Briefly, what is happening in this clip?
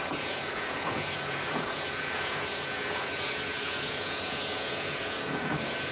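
Clipper vacuum running: electric pet clippers fitted with a number 10 blade and comb, hooked to a vacuum hose, giving a steady suction hiss with a thin high whine as it trims long cat fur.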